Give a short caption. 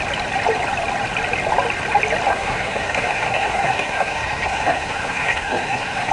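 Underwater river ambience: a steady rushing of flowing water, heard below the surface. Small irregular crackles and a faint steady high hum run through it.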